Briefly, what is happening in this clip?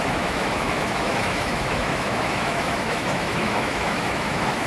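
Steady rain falling, an even hiss that holds unchanged throughout.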